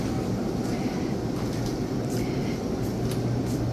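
Steady low hum and even background noise of a shop interior, from refrigerated display cases running.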